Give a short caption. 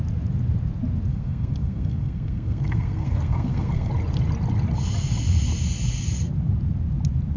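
Underwater sound of a scuba diver breathing through a regulator.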